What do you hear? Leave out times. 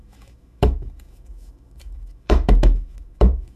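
Trading cards and plastic card holders handled on a tabletop: faint clicks and rustles.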